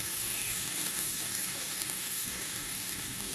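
Fried fish head and spice masala sizzling in mustard oil in a metal kadai, a steady hiss. Near the end come two sharp knocks of the metal spatula against the pan.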